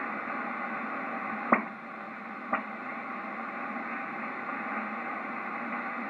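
Hiss of band noise from a Yaesu FT-990 HF transceiver receiving single-sideband voice on the 15-metre band, with no signal on the channel between transmissions. Two sharp clicks come through, about one and a half seconds in and again a second later.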